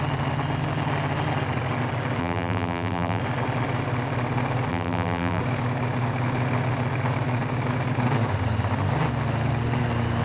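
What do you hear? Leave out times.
Tarot 680 Pro hexacopter's motors and propellers humming steadily in flight, the pitch shifting a little now and then as the throttle changes.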